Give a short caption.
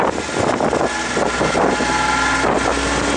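A vehicle driving along, with its engine running, frequent knocks and rattles, and wind noise on the microphone.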